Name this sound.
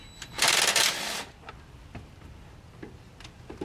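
impact driver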